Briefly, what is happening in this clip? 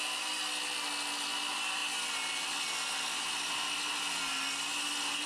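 Circular saw cutting through a plywood sheet.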